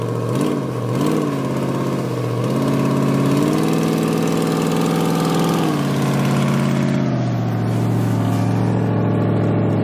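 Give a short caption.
Ford Super Duty pickup's engine pulling a livestock trailer through slush at low speed.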